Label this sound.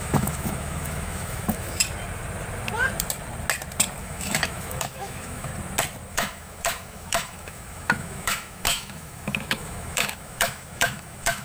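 hand tool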